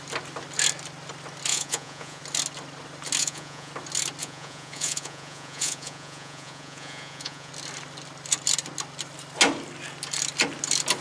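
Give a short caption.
Hand ratchet wrench clicking as it backs out a stubborn suspension bolt soaked with penetrating oil.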